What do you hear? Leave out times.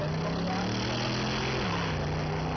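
Model A rat rod with a 327 Chevrolet small-block V8, racing a pickup truck off the drag-strip start line and accelerating hard down the track.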